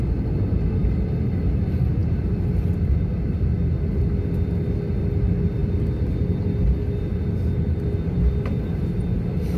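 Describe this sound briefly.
Cabin noise of an Airbus A320 with CFM56-5B engines on its landing rollout: a loud rumble of engines and wheels on the runway, strongest early on and easing as the aircraft slows.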